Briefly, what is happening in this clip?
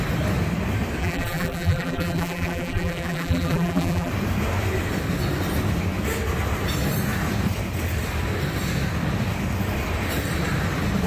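Freight cars of a loaded trash train rolling past: a steady low rumble of steel wheels on rail, with a few brief sharp high-pitched sounds from the wheels now and then.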